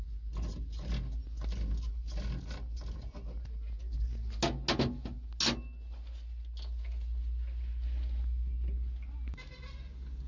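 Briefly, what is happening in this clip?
Hand tools on the bolts of a hydraulic control valve's spool cap: rapid clicking and scraping of a spanner and socket wrench turning the bolts.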